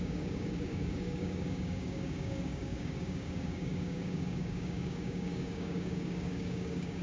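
Cabin noise inside a Boeing 777-200ER as it taxis: a steady low hum of engines and air systems with a couple of held tones.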